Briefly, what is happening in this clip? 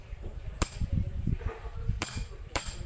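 A metal meat mallet hammering the back of a cleaver blade to drive it through a crab's shell. About seventeen sharp metallic knocks.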